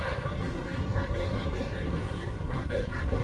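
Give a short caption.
Bus telolet Basuri multi-trumpet air horn playing a continuous tune of quick, stepping notes over the low, steady running of the bus's diesel engine.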